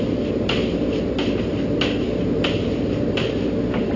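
A long spoon stirring yeast into a bucket of sugar wash to dissolve it, clicking against the bucket wall about once every two-thirds of a second, each click trailed by a short swish of liquid.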